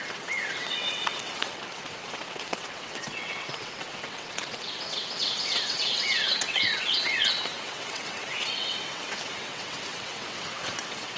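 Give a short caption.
Steady rain falling on the leafy woods, with songbirds singing short phrases of quick high notes over it.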